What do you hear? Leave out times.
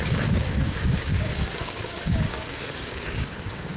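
Sugar syrup bubbling in a steel karahi as candied ash-gourd pieces are scooped out with a steel slotted spoon and tipped onto a steel plate, syrup trickling off them.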